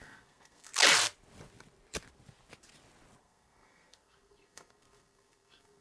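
A strip of tape ripped quickly off the roll once, about a second in, followed by a single sharp click and quieter handling of cardboard.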